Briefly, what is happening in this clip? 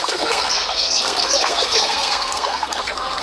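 Many birds chirping and calling.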